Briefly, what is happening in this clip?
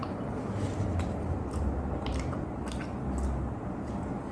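Close-up chewing and biting of fried chicken eaten by hand, with many short wet mouth clicks.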